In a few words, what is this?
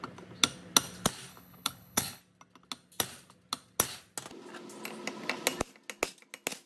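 clicks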